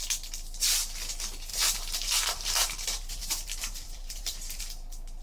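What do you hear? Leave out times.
Foil trading-card pack being torn open and peeled back by hand.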